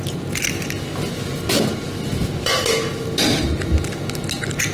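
Eggs being cracked against a bowl and dropped in: a handful of short, sharp knocks and clicks, with light clinks of bowl and utensils between them.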